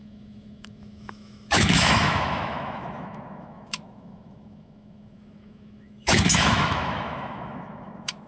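Two single shots from an AK-pattern rifle, about four and a half seconds apart. Each is a sharp crack followed by a long echo that fades over about two seconds.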